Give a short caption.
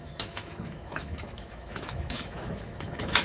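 A ladle stirring chunks of beef in a thick sauce in an aluminium pan, giving irregular clinks and taps against the pan's side and bottom.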